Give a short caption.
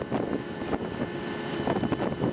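Reeling machine (wire winch) running at about 5 tons, a steady machine hum with a held whine over a rough rumble. Wind gusts on the microphone.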